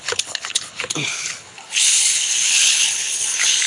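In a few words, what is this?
water sprayer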